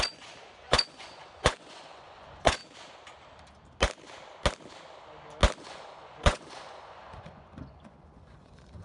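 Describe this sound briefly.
Handgun shots fired from inside a pickup truck's cab at steel targets: four in quick succession.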